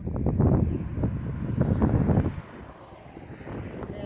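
Wind buffeting the microphone in irregular gusts, heavy and rumbling for the first two and a half seconds, then dropping to a softer rush.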